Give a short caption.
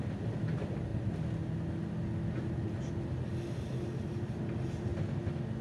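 Solaris Urbino 18 III articulated city bus heard from inside the passenger cabin: a steady low engine hum with running noise, holding level.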